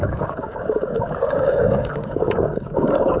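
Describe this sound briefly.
Muffled water sloshing and gurgling, recorded underwater, swelling and fading unevenly with a few sharp knocks.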